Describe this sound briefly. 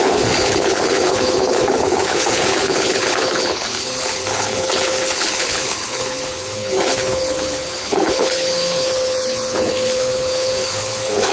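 Aeroswift vacuum cleaner running with a steady motor hum while it sucks up a crunchy debris mix, which gives irregular sharp crackles and clicks throughout.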